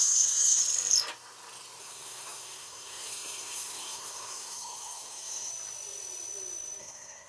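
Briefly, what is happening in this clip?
A square wood blank spinning in the lathe is fed through a Veritas 3/8" dowel maker, its blade shaving the blank round with a loud, high squeal that wavers in pitch.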